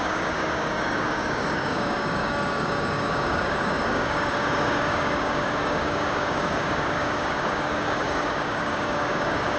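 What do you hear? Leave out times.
Electric motor and propeller of a Bixler 2 RC plane running steadily in flight, heard from the plane's own onboard camera.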